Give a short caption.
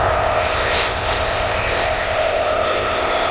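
LIRR DE30AC diesel-electric locomotive running close by: a steady low engine hum with steady higher tones above it, and a few short clicks.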